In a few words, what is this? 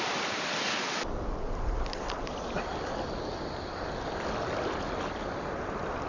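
surf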